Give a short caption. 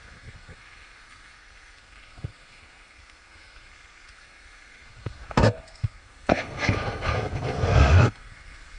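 A climber moving on a rock slab, close to a head-mounted camera. Hands, shoes and gear knock and scrape on the rock.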